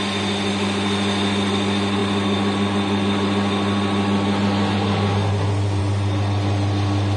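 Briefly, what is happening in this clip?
Electric potato grinding machine's 3 hp motor running with a steady, loud hum.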